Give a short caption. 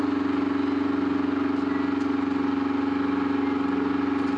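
Heavy equipment engine running steadily at a constant speed with a strong, even hum.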